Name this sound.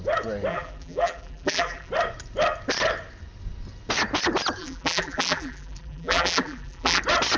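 dog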